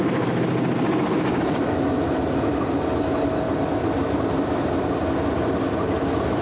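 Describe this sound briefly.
Diesel-electric locomotives working hard under load, loud with the noise of a train passing close.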